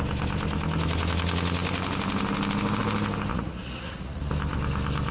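Scania R520's V8 diesel through a straight open exhaust pipe, pulling under load with a rapid, even throb, heard from inside the cab. It dips for a moment about three and a half seconds in, then pulls hard again from low revs, around 1100 rpm.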